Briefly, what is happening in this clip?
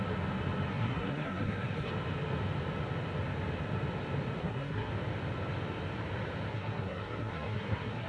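Pacific National NR class diesel-electric locomotives working hard at the head of a container train: a steady deep engine rumble that slowly fades.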